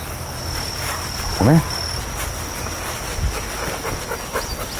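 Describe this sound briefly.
Insects calling with a steady high-pitched tone.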